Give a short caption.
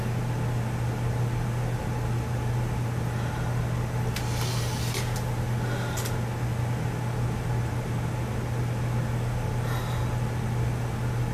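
Steady low hum under an even hiss, like a fan or room noise.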